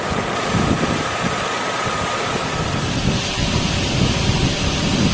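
Gusty wind rumbling on the microphone, swelling about a second in and again from about three seconds on.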